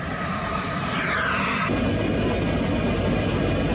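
Jet airliner engine noise heard from the ground: a whine sweeping downward in pitch, then an abrupt cut about two seconds in to a steady, louder, deeper rumble.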